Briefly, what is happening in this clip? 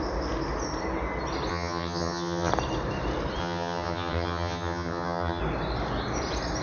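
Small birds singing and chirping throughout, over a steady low rumble of outdoor background noise.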